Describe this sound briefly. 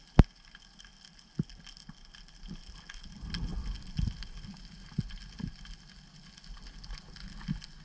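Underwater ambience on a rocky seabed: a steady crackling of countless tiny clicks.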